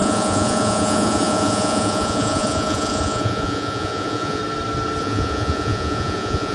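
Vertical milling machine running steadily with a whine, its end mill cutting a small metal workpiece. A higher hiss drops away about three seconds in while the motor keeps running.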